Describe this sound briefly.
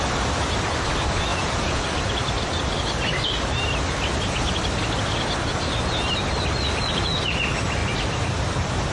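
Outdoor ambience: a steady hiss of background noise with scattered short bird chirps and calls throughout.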